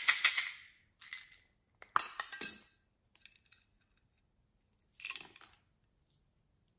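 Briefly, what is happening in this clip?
Small plastic beads, sequins and charms rattling in plastic containers and being tipped out into a dish of slime, in several short bursts of clicking and clinking with quiet gaps between.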